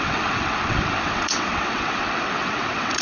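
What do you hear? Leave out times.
Dry sticks and twigs snapping as they are broken by hand for a fire.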